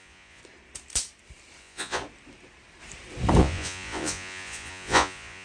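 A self-adjusting wire stripper clamps and pulls the sheath off a red fire-retardant cable. Light clicks come first, then a louder scraping pull about three seconds in and a sharp snap of the tool about four and a half seconds in.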